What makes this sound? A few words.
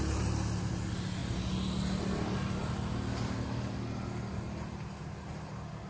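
motor vehicle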